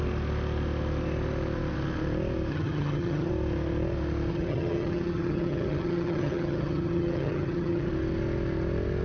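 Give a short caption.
Off-road vehicle engine running while driving a trail, its pitch rising and falling continually with the throttle over a steady low drone.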